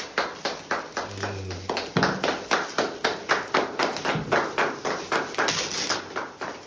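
Metallic foil gift wrap crinkling and crackling as it is pulled and torn off a large frame, in a quick run of sharp crackles, several a second.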